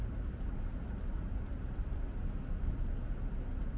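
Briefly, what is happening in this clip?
Steady low rumble of a car driving at highway speed on rain-wet pavement, heard from inside the cabin: tyre and road noise with engine underneath.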